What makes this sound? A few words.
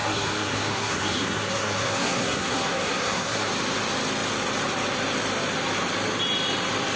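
crane engine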